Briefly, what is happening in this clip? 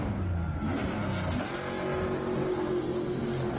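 Race trucks' V8 engines running around the circuit, rising and falling in pitch as they pass.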